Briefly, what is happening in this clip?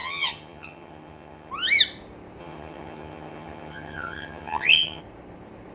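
Young Indian ringneck parakeet squawking and chirping.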